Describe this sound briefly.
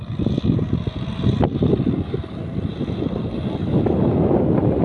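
Kubota farm tractor's diesel engine running as it tills a flooded rice paddy with its rear rotary tiller, with wind buffeting the microphone.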